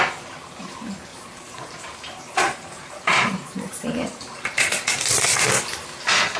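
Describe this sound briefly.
A deck of oracle cards being shuffled and handled.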